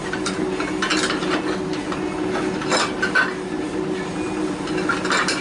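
Laguna woodturning lathe motor running with a steady hum, with a few short metallic clinks and clatters of turning tools being handled.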